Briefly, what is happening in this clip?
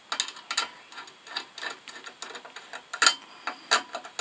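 A screwdriver tightening the cable clamp screws on a metal junction box: small irregular metallic clicks and ticks, coming in clusters with short pauses between them.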